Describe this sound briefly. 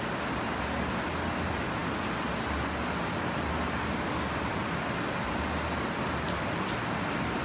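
Steady heavy rain falling on leafy plants and bare soil: an even hiss of rainfall with occasional sharper drop ticks.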